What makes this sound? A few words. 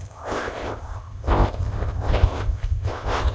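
footsteps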